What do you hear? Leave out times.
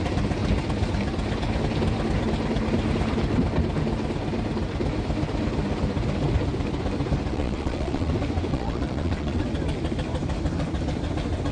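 Steam traction engine running steadily as it hauls uphill, heard from the vehicle it tows.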